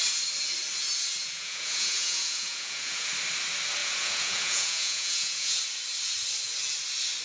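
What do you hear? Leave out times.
A steady hiss runs under repeated scraping cuts as the hand-lever blade of a tender coconut cutting machine slices the husk off a green coconut.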